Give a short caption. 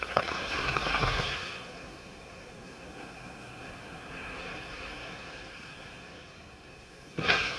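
Shallow surf washing up the sand close to the microphone.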